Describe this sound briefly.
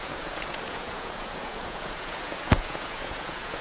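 Steady patter of falling water.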